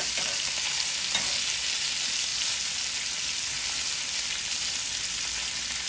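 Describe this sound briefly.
Ribeye steaks sizzling in butter in a ridged cast-iron grill pan: a steady frying hiss with a few sharp clicks scattered through it.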